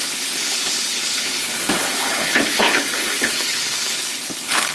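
Braised lamb ribs sizzling in the hot basket of a Ninja Foodi Grill air fryer: a steady hiss with a few sharper crackles in the second half.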